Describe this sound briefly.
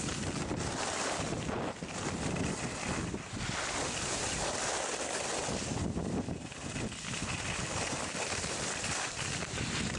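Wind buffeting a helmet-mounted camera's microphone during a downhill ski run, a heavy rumbling rush.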